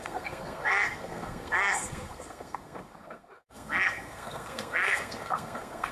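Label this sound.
duck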